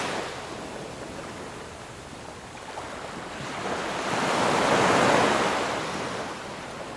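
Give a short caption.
Ocean surf.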